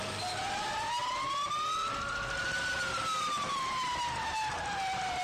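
Fire engine siren in a slow wail: the pitch climbs steadily for a couple of seconds, falls slowly for about as long, and starts to climb again near the end.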